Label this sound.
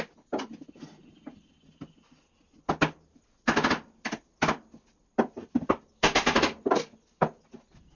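pin nailer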